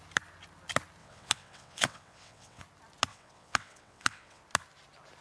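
An axe chopping into the base of a small living conifer trunk, about two sharp woody strikes a second; the strikes stop about four and a half seconds in.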